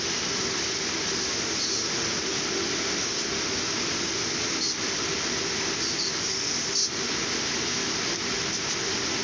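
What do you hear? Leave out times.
Automatic cone-winding machine (link coner) running in a textile mill: a loud, steady, even mechanical whir from many winding heads, with a few faint clicks.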